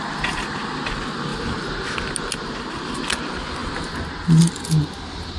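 A few sharp, light clicks and rattles of fishing tackle being handled (lure and hooks against the baitcasting rod and reel) over a steady outdoor hiss, with two brief low hums near the end.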